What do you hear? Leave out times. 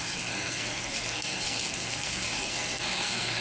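Chicken pieces in thick masala sizzling in a frying pan while a metal spoon stirs them, with occasional sharp clicks of the spoon on the pan.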